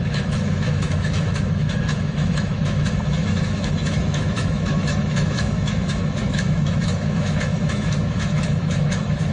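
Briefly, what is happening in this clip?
Hitachi ZX210F amphibious excavator's diesel engine running steadily as the machine moves through the water on its pontoons, with a fast clatter over the low drone.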